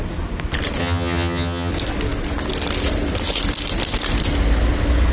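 Paper burger wrapper crinkling as it is handled, starting about a second in and going on in irregular crackles.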